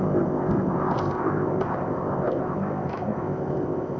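An airplane passing overhead: a loud, steady drone.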